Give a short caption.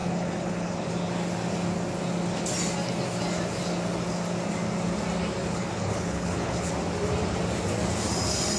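Inside an MTR M-Train car. The train's equipment hums steadily throughout.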